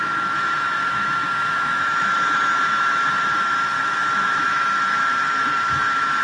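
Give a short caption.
A small motor whirring steadily, with a constant high whine over an even rushing noise.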